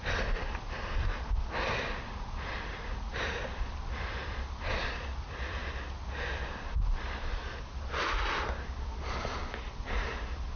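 Rhythmic, breathy puffs, about one every three-quarters of a second, like heavy breathing close to the microphone, with one louder puff about eight seconds in.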